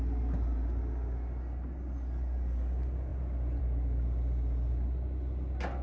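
Caterpillar hydraulic excavator's diesel engine running steadily under load while digging, with one sharp knock about five and a half seconds in.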